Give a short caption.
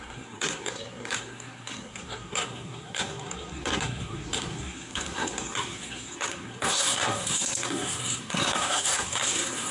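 Dry raw white rice crunching between the teeth, close to the microphone.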